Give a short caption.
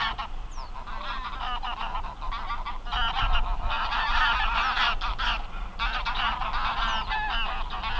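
A flock of wild geese honking, many calls overlapping without a break.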